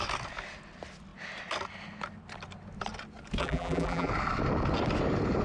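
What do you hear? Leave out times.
Stunt scooter wheels rolling over skatepark concrete.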